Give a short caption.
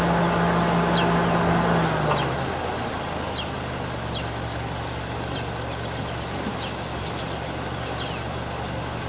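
A vehicle engine running at low revs.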